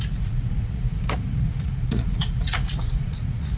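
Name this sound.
scissors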